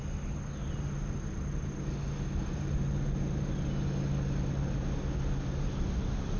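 Steady low drone of a distant engine, with wind rumbling on the microphone and a thin, steady high whine over it. The drone fades near the end.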